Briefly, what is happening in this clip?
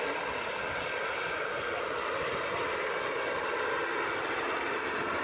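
A helicopter flying low and climbing away, a steady engine and rotor sound with several high tones held throughout.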